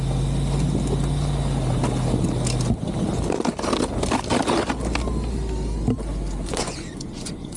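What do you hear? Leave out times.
1999 Chevy Suburban's engine pulling under load while its straight plow blade pushes snow.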